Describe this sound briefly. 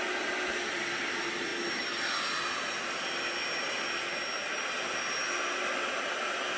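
Hoover ONEPWR Spotless Go cordless spot cleaner's suction motor running steadily while extracting a stain from fabric.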